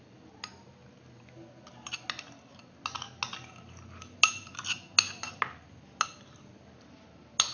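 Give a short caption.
A spoon clicking and scraping against a bowl as thick condensed milk is scraped out into a bowl of milk.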